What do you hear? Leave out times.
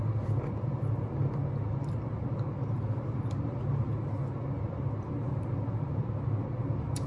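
Steady low rumbling background noise, with a few faint light clicks and taps of a plastic spoon and clear plastic clamshell cake box being handled.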